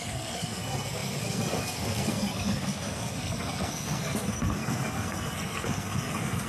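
Battery-powered kids' ride-on car driving over paving stones: a steady rumble from its hard plastic wheels and electric drive.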